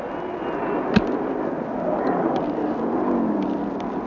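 Street traffic noise with a motor scooter's engine running as it passes, its pitch sinking slowly. There is one sharp click about a second in.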